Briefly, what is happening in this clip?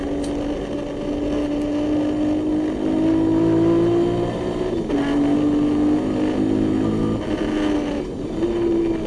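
A BMW E21 race car's naturally aspirated 2.7-litre M20 straight-six, heard from inside the cabin under hard acceleration.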